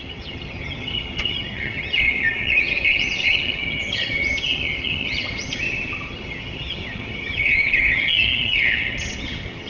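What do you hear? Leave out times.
Small birds chirping in repeated bursts of quick, high calls over a faint steady background hum.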